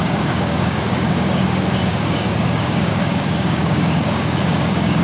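Distant Cessna 152's four-cylinder Lycoming engine running at the far end of the runway: a faint, steady low drone that grows a little louder near the end.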